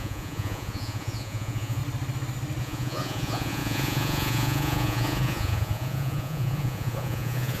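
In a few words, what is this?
vehicle engine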